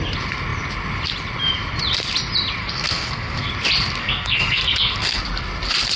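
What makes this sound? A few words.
footsteps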